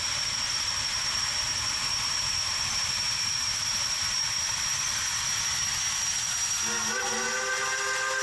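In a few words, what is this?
steam whistle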